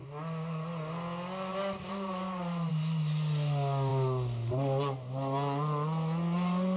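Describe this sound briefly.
Hatchback rally cars accelerating hard past one after another, each engine note climbing and dropping back at every upshift as they run through the gears. There are two brief lulls between cars.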